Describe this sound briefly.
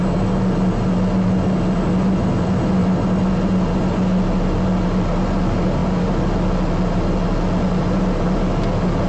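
Single-engine propeller aircraft's engine and propeller droning steadily, heard from inside the cockpit on final approach.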